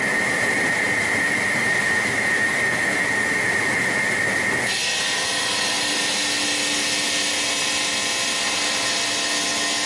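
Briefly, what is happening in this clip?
Diamond circular saw blades of an automatic stone profiling machine cutting stone under water spray: a loud, steady grinding whine with a high sustained tone over the motor's run.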